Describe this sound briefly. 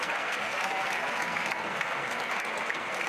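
Large theatre audience applauding steadily through a curtain call, with a few brief voices calling out above the clapping.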